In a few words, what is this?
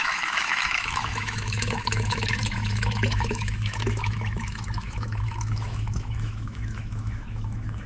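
water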